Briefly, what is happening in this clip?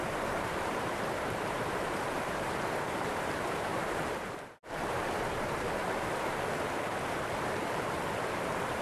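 Mountain river rushing and splashing over rocks in small waterfalls, a steady even rush of water.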